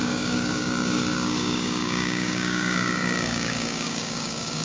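Four-wheeler (ATV) engines running steadily on a dirt track: a full-size quad carrying two riders, with a child's mini quad alongside. The engine note is a steady drone.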